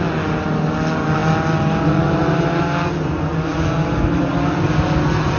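Drift cars' engines revving hard at high revs, the pitch rising and falling as the drivers work the throttle through the drift.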